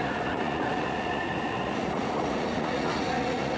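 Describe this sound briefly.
Freight train of Taki tank wagons rolling slowly on steel rails, wheels clacking irregularly over rail joints, with a thin steady squeal from the wheels.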